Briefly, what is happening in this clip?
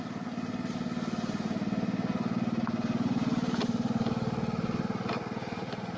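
A motor vehicle passing by.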